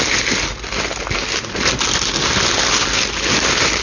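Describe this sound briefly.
Plastic mailer bag and plastic wrapping crinkling and rustling as hands cut into it with scissors and pull it open.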